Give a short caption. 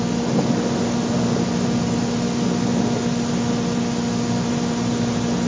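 Steady hiss with a low, even electrical hum: the background noise of the recording itself.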